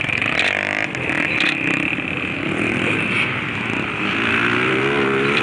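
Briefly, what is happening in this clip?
Off-road dirt bike engines revving hard on a steep rocky hill climb, the pitch rising and falling as the throttle is worked.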